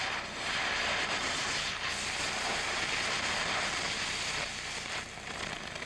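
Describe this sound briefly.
Oxy-acetylene cutting torch hissing steadily with its cutting oxygen jet on, washing a nut off a bolt down to the threads.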